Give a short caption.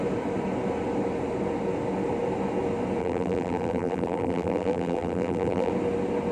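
Metro train running on an elevated track, heard from inside the car: a steady rumble of wheels on rail with a constant motor hum.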